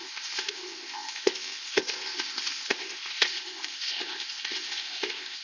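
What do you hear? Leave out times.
Chopped shallots sizzling in hot coconut oil in a metal pot, stirred with a wooden spatula that scrapes and knocks against the pot.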